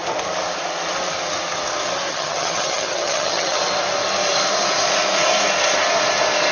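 25 hp two-stroke Mercury outboard running at speed on a tunnel-hull inflatable boat: a steady hissing drone with a faint whine, getting a little louder about four and a half seconds in.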